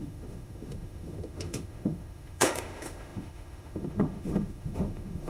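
Screwdriver backing out the mounting screws of a wall outlet: faint scraping and small clicks, with one sharp click about two and a half seconds in.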